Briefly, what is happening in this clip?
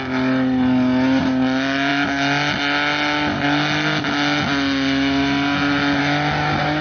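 Holden VN Commodore engine held at high revs during a burnout, its rear tyres spinning and smoking; the revs sag and climb back a few times.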